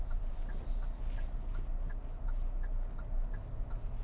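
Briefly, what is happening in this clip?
Car turn-signal indicator ticking steadily, its right signal switched on for a turn. Under it runs the steady low hum of the engine and tyres inside the cabin.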